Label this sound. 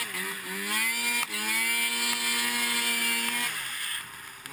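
snowmobile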